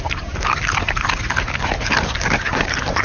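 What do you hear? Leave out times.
A dog chewing and crunching food, with a close run of irregular wet clicks, crackles and smacks.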